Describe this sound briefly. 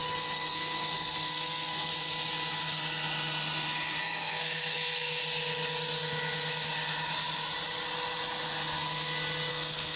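Camera drone's electric motors and propellers whining steadily on one pitch over a lower hum.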